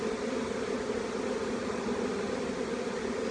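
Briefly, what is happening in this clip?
Honeybees humming steadily around an open hive, a dense low buzz.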